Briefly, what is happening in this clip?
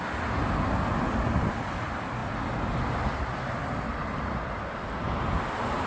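Road traffic noise.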